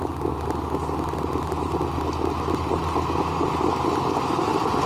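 Trackside ambience of a harness-race start: a low, steady rumble with a faint crackle as the trotters follow the mobile starting-gate truck.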